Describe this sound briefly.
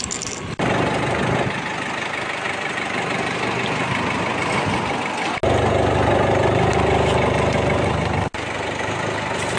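A car tyre rolling slowly over a series of objects and crushing them, giving loud bursts of crunching and cracking over the engine's low steady running.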